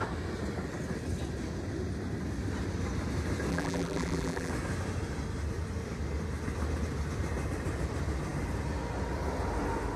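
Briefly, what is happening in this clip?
Norfolk Southern freight train's cars rolling steadily past.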